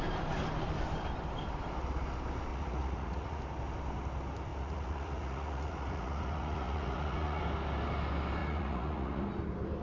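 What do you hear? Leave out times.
Motorcycle riding on a highway.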